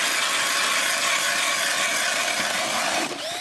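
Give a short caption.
Cordless drill spinning a Nero ice auger through ice. The motor whines steadily while the auger blades grind and scrape the ice.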